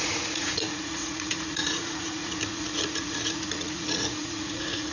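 A pot of rice and cassava leaves cooking with oil over a gas burner: faint scattered ticks and crackles over a steady hum, with two sharper clicks about one and two seconds in.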